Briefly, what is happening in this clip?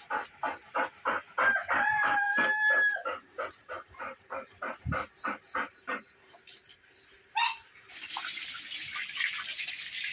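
A Labrador Retriever panting rhythmically during its bath.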